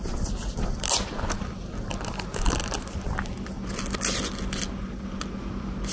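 Footsteps crunching on a dirt-and-gravel lane: a few slow steps, the loudest a sharp crunch about a second in, over a faint steady low hum.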